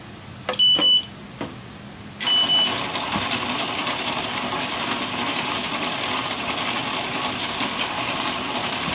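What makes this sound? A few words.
toy motor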